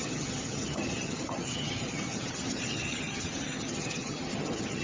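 Egg and gram-flour mixture with cabbage and onion sizzling softly in an oiled frying pan, cooked down until dry. There are two light spatula taps about a second in.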